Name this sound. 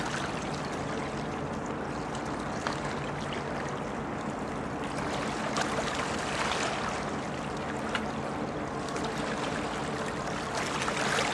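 water lapping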